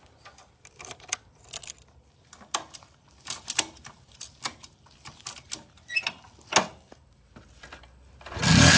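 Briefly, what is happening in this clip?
JCB 3DX backhoe loader's diesel engine running.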